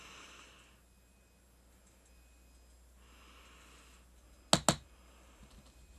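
Two sharp clicks a fraction of a second apart, about three-quarters of the way through, as small craft pieces are handled at the table, with soft breaths through the nose every few seconds.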